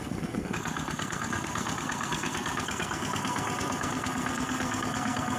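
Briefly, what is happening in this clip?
Two-wheel walking tractor's single-cylinder diesel engine running steadily under load as it drags a trailer through deep mud.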